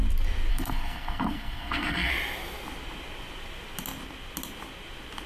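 A handful of sharp, irregularly spaced computer clicks from a mouse and keyboard as windows and browser tabs are switched.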